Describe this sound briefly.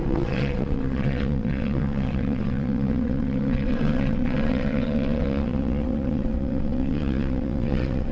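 Mini truck's small engine heard from inside the cab, pulling under load with its pitch climbing slowly as the truck gains speed.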